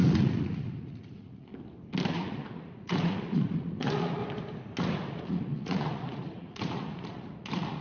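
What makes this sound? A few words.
marching footsteps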